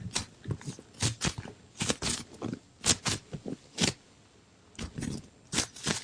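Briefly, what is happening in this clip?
Giant watermelon squishy, a soft polyurethane foam toy, squeezed, pressed and rubbed by hand close to the microphone. It gives a dense, irregular run of sharp crackling clicks and creaks, with a few stretches of soft rubbing.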